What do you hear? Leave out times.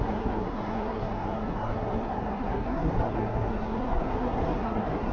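Steady, low rushing noise without a clear pitch.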